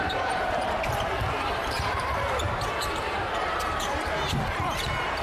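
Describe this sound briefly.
Game sound from a basketball arena: a ball bouncing on a hardwood court with repeated sharp bounces, short sneaker squeaks, and a steady murmur of crowd voices.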